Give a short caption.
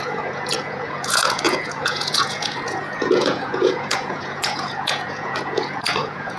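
A person chewing a mouthful of fish biryani with the mouth close to the microphone, with sharp wet mouth clicks scattered through.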